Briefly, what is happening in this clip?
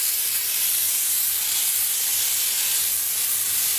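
Steam car-wash gun hissing continuously as it jets steam onto a car, a steady high hiss that dips and swells a little.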